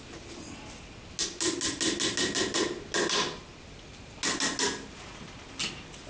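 Sharp clicks and clinks of hand tools and metal fittings being handled while a sink vanity cabinet is assembled: a quick run of about a dozen clicks about one and a half seconds in, then two more about four and a half seconds in.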